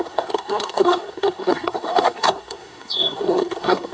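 Fingers working the plastic side tab of a car's glove compartment: an irregular string of small plastic clicks and rubbing, with one short high falling squeak a little past the middle.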